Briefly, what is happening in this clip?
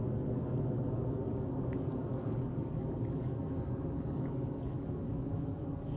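Twin Yamaha 350 hp four-stroke V8 outboards running at idle and low speed while the boat maneuvers out of its slip, a steady low rumble.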